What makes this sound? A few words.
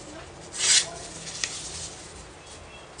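scraping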